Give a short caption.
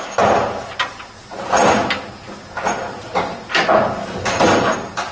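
About half a dozen sharp, irregular wooden knocks and clatters, each dying away quickly: ipé hardwood deck boards being shifted and set down against the wooden joists and the neighbouring boards.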